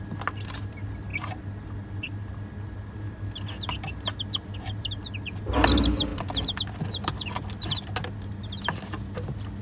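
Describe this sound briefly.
Half-grown chicks peeping and clucking softly in short bursts while pecking at food in a plastic feeder, with scattered sharp pecking taps.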